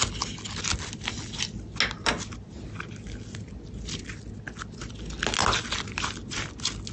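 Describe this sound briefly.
Hands squishing, kneading and stretching glossy slime and clay: an irregular run of sticky clicks and crackles.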